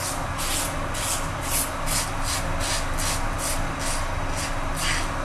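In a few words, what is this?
razor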